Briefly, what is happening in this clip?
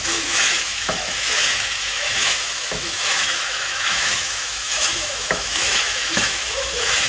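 Chicken pieces and vegetables frying in a stainless-steel pan, stirred with a wooden spatula: a steady sizzle that swells with each stroke, with a few light knocks of the spatula against the pan.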